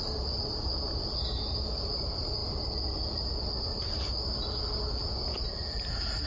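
Steady insect chorus in the forest, one continuous high-pitched trill that does not change, with a few faint clicks.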